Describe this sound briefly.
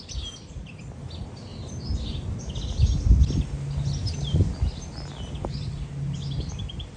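European goldfinches twittering: many short, high chirps in quick runs, over a low steady hum and occasional dull thumps.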